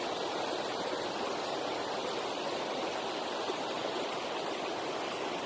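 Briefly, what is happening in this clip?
Shallow stream of water running over rocks.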